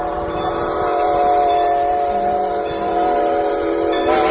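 Steam train whistle blowing one long, steady note over a hiss. It wavers briefly near the end and then cuts off suddenly.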